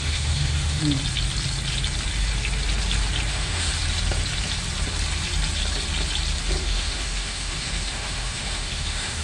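Pork slices frying in hot oil in a metal wok: a steady sizzle with fine crackling, over a low steady hum.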